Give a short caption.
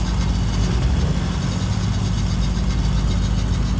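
Crows cawing.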